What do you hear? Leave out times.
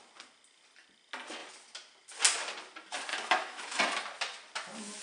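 A large paper instruction leaflet and a cardboard box being handled: a single click early.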